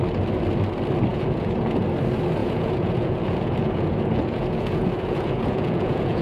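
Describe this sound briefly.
Steady noise of a car driving on a rain-soaked road, heard from inside the cabin: engine and tyres running on wet asphalt.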